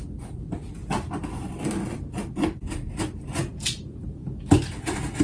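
Knife point scratching a circle into cardboard: a run of short, uneven scraping strokes, then a couple of light knocks near the end.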